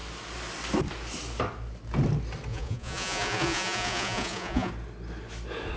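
Plastic tubs of a snake rack being slid shut and pulled out: a few knocks, then a long scraping slide about three seconds in.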